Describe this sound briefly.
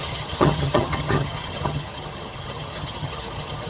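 Puffed flatbread being handled on a hot pan: scattered light taps and knocks.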